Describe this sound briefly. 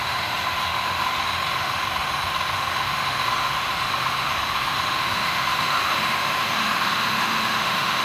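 1996 International 2574 dump truck's 10.3-litre six-cylinder Caterpillar diesel running at idle, with a steady whine over the engine note.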